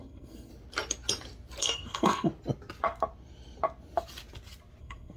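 Small metal hand tools and hard plastic chainsaw housing parts being handled on a workbench: a dozen or so sharp clicks and clinks, bunched between about a second in and four seconds in.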